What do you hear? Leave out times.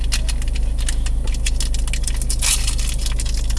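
Crinkling and rustling, a long run of quick small crackles as something crinkly is handled inside a stationary car, over a steady low cabin hum.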